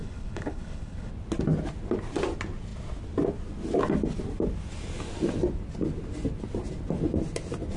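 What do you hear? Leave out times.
Handling noise from fitting the roof panel onto a scale-model garage diorama: scattered light taps and clicks of the parts against each other and the table.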